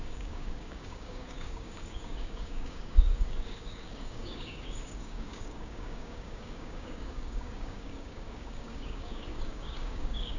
(bianaural) sharp corner of the trail. water is dugging deep depressions into the rock and flowing constantly with myriads of trickles. very peaceful atmosphere and soothing sounds of nature.